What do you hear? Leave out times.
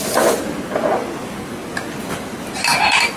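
Kitchen handling noise: small plastic dessert cups tapped and slid on the table, and a metal spoon clinking and scraping in a glass bowl of avocado cream. Short scattered clicks throughout.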